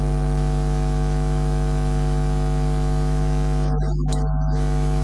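Steady electrical mains hum with a stack of overtones, with no speech audible over it; the faint hiss above the hum drops out briefly a few times.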